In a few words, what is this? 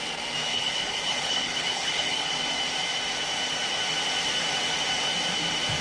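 vacuum cleaner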